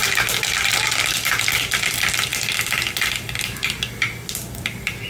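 Mustard seeds spluttering in hot coconut oil in a clay pot: a dense crackle of quick pops that thins out to a few scattered pops over the last couple of seconds, as the seeds finish popping.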